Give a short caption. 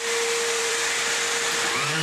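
Random orbital sander, clamped upside down, running free with no workpiece on its pad.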